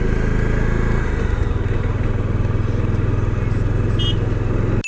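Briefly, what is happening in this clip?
Motorcycle engine running steadily at an even cruising speed, heard from the rider's seat along with a steady rush of noise.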